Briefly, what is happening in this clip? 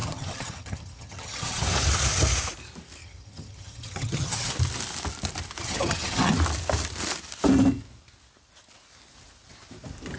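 A farm vehicle rumbling and knocking in uneven swells as it moves slowly over rough ground.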